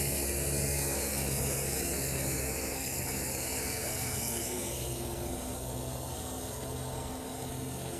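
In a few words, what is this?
wheat thresher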